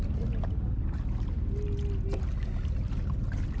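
A boat under way on the water: a steady low rumble of engine, wind and water noise.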